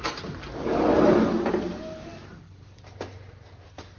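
Sliding glass patio door rolling open along its track: a rumble that swells and fades over about a second and a half, with a click near the start and another about three seconds in.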